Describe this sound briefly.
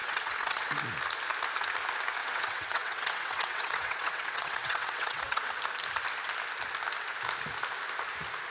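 Audience applauding.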